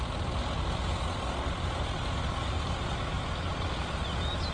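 Diesel engines of two LiuGong single-drum road rollers running steadily, with a continuous low rumble.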